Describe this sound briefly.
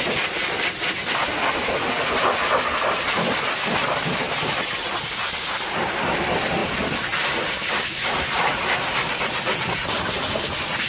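High-pressure water jet from a pressure-washer lance spraying against a truck's chassis, wheels and fuel tank: a steady, dense hiss that shifts a little as the jet moves over different surfaces.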